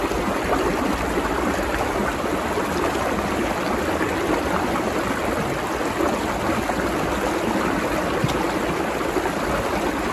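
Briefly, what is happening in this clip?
A shallow, rocky creek running, water tumbling and splashing over stones in a small riffle with a steady rushing babble.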